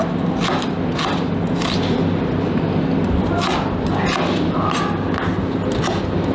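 Chef's knife slicing ginger on a wooden cutting board: about eleven sharp knocks of the blade on the board at an irregular pace, with a pause of over a second near the middle.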